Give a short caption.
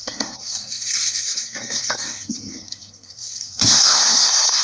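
Pancake batter sizzling faintly in a hot non-stick frying pan, with a wooden spatula scraping and tapping around the pan as it loosens and lifts the pancake's edge.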